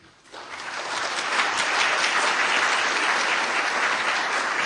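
Audience applauding: the clapping starts about half a second in, swells over the next second or so, then holds steady.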